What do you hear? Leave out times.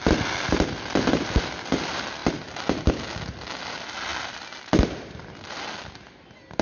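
Consumer firework batteries (cakes) firing in quick succession: a dense run of launch pops and crackling bursts.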